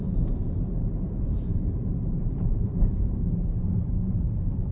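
Steady low rumble of a car's engine and tyres heard from inside the cabin while driving, with two brief faint hisses in the first two seconds.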